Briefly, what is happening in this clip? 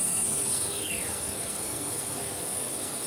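MC 1325 CNC router's spindle running while routing grooves into a wood door panel: a steady high whine over a steady hum.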